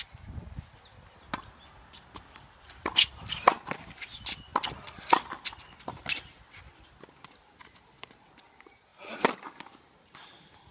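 Tennis balls being struck by racquets and bouncing on a hard court in an irregular series of sharp knocks, with footsteps and shoe scuffs between them. A louder hit comes near the end, when the player serves.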